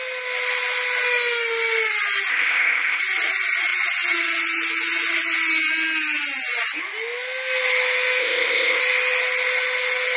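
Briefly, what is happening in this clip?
Dremel rotary tool with a cutoff disc whining at high speed as it cuts through the crimped metal tube of a heater hose.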